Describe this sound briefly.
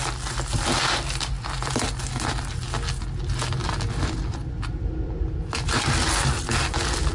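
Tangled bead necklaces and metal chains being picked apart by hand on a tabletop: irregular small clicks and rattles of beads and chain links.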